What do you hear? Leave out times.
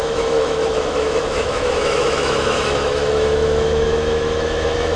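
The 1978 Puch Sport MK II moped's 50cc two-stroke engine, heard from the rider's seat.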